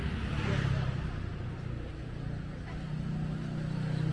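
Motor vehicle engines passing close by on a street, one loudest about a second in and another building near the end.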